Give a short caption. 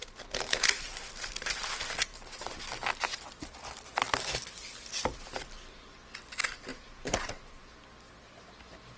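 Clear plastic film on a takeout pasta bowl crinkling and crackling irregularly as hands handle it and peel it off.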